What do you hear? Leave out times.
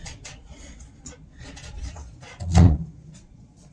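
A man breathing hard through his mouth while doing pull-ups and squats, a long series of short, heavy breaths.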